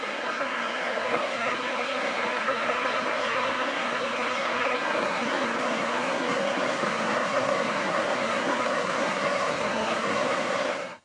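Camry glass electric kettle heating water towards the boil, a steady hiss that cuts off suddenly about ten and a half seconds in.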